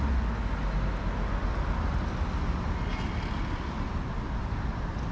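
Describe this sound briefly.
City street traffic: a steady rumble of car engines and tyres on the road.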